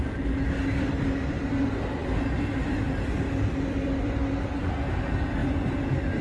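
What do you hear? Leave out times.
Freight train of autorack cars rolling past: a loud, steady rumble of steel wheels on the rails, with a steady low tone running through it.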